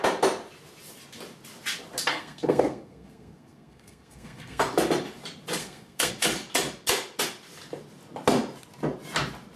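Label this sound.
drill press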